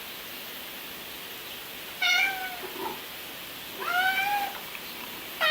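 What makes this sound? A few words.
animal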